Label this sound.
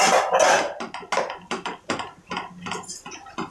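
spatula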